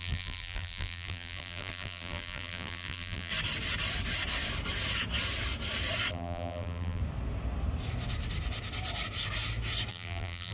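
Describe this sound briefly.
Hand sanding of a black and white ebony axe handle with sandpaper on a round hand pad, in quick, even back-and-forth strokes.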